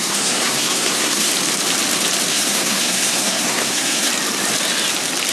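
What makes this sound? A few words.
rain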